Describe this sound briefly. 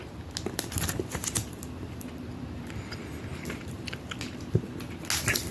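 Plastic comic-book bags rustling and crinkling as bagged comics are handled, with scattered light clicks and taps.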